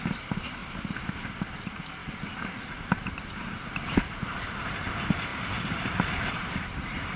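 E-bike riding along a street: steady rolling and wind noise with irregular knocks and rattles as the bike jolts over the road surface.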